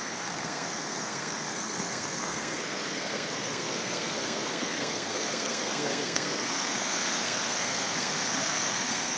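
Small cascading mountain creek rushing over rocks, a steady water noise that grows a little louder about six and a half seconds in.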